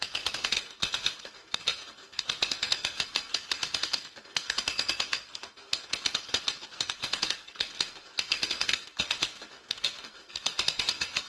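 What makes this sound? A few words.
clicking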